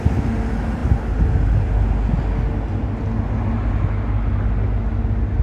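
Wind buffeting the microphone as a steady low rumble, with a faint steady hum underneath.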